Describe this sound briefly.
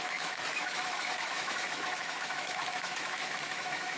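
7¼ inch gauge miniature steam locomotive running along the track, heard from the car behind it: a steady hiss with a steady tone, and irregular clicks and rattles throughout.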